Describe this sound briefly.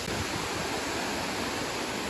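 Steady rush of water pouring over the dam's overflow, an even, unbroken noise.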